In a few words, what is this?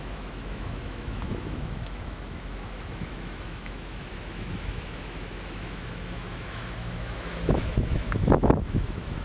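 motorcycle engine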